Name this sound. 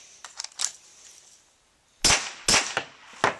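pistol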